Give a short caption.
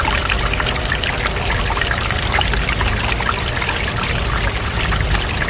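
Water trickling and splattering steadily down a stacked stone wall in several thin streams, a constant light patter of drips and splashes.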